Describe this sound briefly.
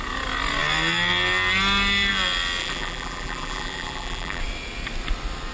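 Petrol engine of a radio-controlled model plane (Evolution GX10 10cc) flying past.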